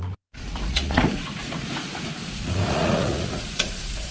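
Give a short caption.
Hot pizzas sizzling on their baking trays in an open electric oven, with a few light clicks of a metal tray against the oven rack.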